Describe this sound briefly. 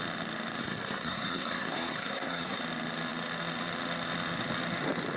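KnB .61 two-stroke glow engine on a large twin-engine RC model plane running steadily at idle, with a glow-plug igniter attached.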